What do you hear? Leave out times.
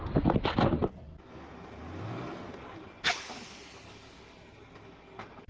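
Car tyre rolling over and crushing small plastic objects: several bouts of cracking and crunching plastic.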